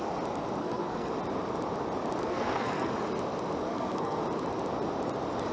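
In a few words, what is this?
surf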